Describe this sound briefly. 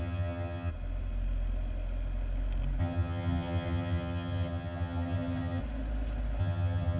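Off-road 4x4 driving a rough, rutted trail: the engine runs low and uneven, swelling and dipping.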